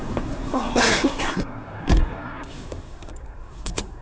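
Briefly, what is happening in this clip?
A car door slams shut.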